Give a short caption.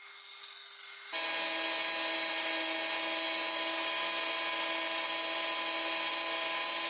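A few light knocks of wood being handled and set down on a bench.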